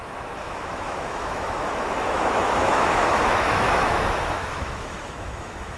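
Ocean surf on a sandy beach: a wave breaks and washes up the shore, swelling to its loudest about halfway through and then falling away, with a low wind rumble on the microphone underneath.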